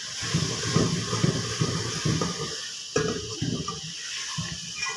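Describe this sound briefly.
Sliced onions being handled in a steel colander: the slices rustle and shift.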